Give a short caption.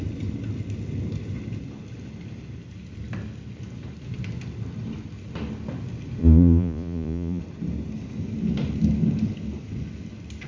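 Thunder rumbling over steady rain.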